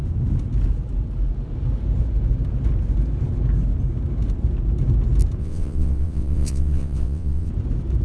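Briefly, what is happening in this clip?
Car on the move: a steady low rumble of road and engine noise, with a few sharp clicks.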